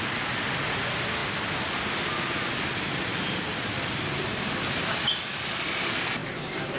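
Steady noise of busy street traffic with motorbikes, which thins abruptly near the end.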